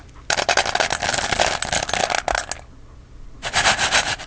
Dog Food Fill
Filling Dog Food
Food, Dog